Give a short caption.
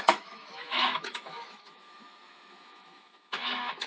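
Mechanism of a Mitsubishi HS8010 VHS recorder running with its covers off: irregular clicking and whirring in short bursts.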